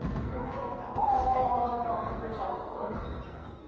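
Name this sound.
voices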